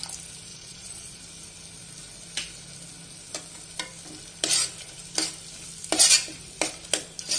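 A metal ladle scraping and knocking against the inside of a pressure cooker as yogurt is stirred into frying masala. A low, steady sizzle runs under it, and sharp scrapes start about two seconds in, coming quicker near the end.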